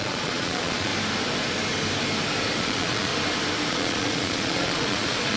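Steady, even noise of a large CNC gantry machine running in a workshop, with a faint hum between about one and a half and four and a half seconds in while the axes return to their home point.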